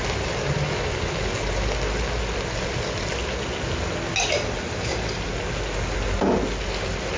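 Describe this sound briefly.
Vegetables sizzling steadily as they stir-fry in a wok, with three sharp knocks of a utensil against the pan.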